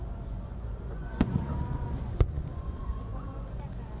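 Aerial fireworks going off: two sharp bangs about a second apart, each followed by a low rumble.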